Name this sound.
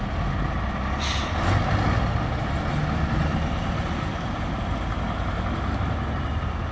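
truck engine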